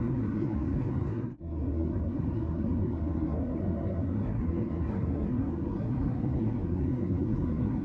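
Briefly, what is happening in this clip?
Jet airliner engines heard from inside the cabin: a loud, steady drone with a constant hum.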